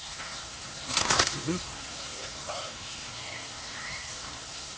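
A hen flapping its wings in one quick burst of about five flaps, a little over half a second in.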